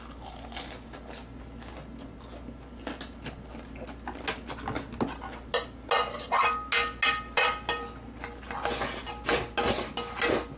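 Chopsticks scraping and clicking against a pan, gathering the last of the Jjapaghetti; a run of sharp clicks and knocks, some with a short ringing tone, thickening from about three and a half seconds in.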